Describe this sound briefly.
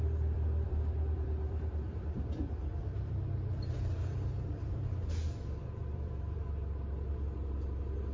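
Cummins ISL9 diesel engine of a New Flyer Xcelsior XD40 city bus, heard from on board, droning steadily at low pitch.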